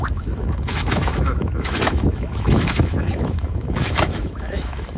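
Wind buffeting the microphone in a steady low rumble, with a few short, sharp noises about a second apart.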